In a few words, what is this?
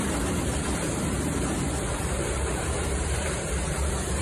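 river rapids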